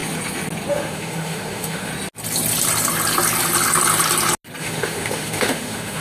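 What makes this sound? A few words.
water pouring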